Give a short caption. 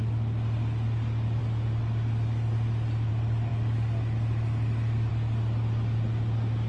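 Steady low drone of a ship's diesel machinery heard from on deck.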